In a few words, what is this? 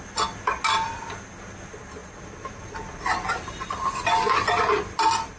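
frying pan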